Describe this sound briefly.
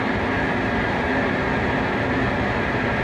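Steady background hiss of room noise, even throughout, with no distinct event.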